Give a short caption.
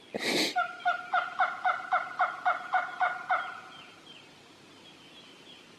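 Loud bird-like calling.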